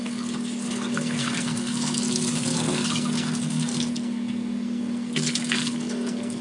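Kitchen tap running into a stainless steel sink, water splashing over romaine salad mix in a bowl being rinsed. A steady low hum runs underneath, with a few light clicks of handling about five seconds in.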